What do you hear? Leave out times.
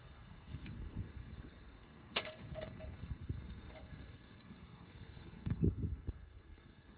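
A high-pitched insect trill, probably crickets, runs unbroken throughout. Under it come intermittent low rumbling swells and a few sharp clicks.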